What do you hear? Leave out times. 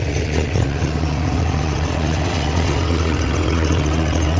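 Farmtrac Atom 26 mini tractor's Mitsubishi diesel engine running steadily under heavy load while it drives a 20-blade gear-drive rotary tiller through sunn hemp.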